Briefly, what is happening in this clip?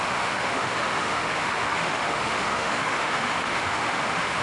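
Clear spring-fed stream water spilling over a small ledge and splashing into a shallow pool: a steady, unbroken rush of falling and running water.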